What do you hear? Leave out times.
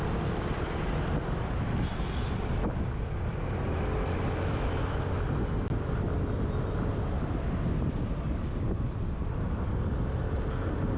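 Motor scooter riding along a road, its small engine running steadily under a constant rush of road and wind noise.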